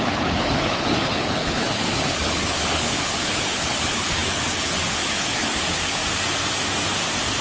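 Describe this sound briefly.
Loud, steady rush of a waterfall.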